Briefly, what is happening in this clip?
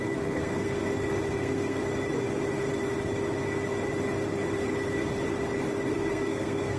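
Metal lathe running, its chuck spinning a metal sleeve: a steady hum with a constant pitch and a fainter high whine above it.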